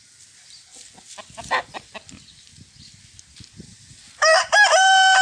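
White fighting cock crowing loudly, starting about two-thirds of the way in: two short notes, then one long held note.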